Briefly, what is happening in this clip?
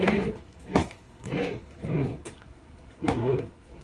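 Rummaging through makeup brushes and tools.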